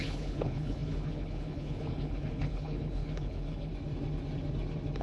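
A 1968 Chevrolet Camaro driving along, heard from inside the cabin: a steady engine and road rumble, with a few faint ticks.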